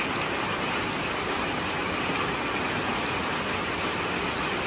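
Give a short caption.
Heavy rain falling steadily on a wet concrete yard, a constant even hiss.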